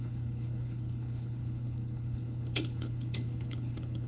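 Pumpkin pie filling poured slowly from a mixing bowl into an unbaked pastry shell: a soft, quiet pour with a few faint clicks of the bowl about two and a half seconds in, over a steady low hum.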